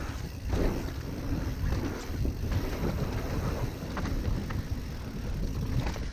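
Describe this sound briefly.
Mountain bike descending a dirt and gravel trail: wind buffeting the handlebar-mounted microphone over the rolling rumble of tyres on loose ground, with frequent knocks and rattles from the bike as it goes over bumps.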